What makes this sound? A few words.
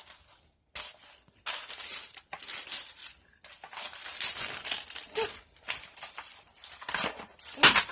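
paper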